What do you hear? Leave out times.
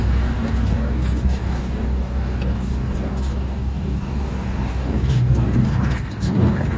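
Heavy diesel earthmoving machinery running steadily, with scattered short metallic knocks and clanks.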